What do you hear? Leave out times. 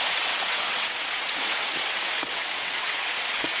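Chicken strips, bell peppers and onion sizzling steadily on a hot steel griddle disc, just splashed with a little juice.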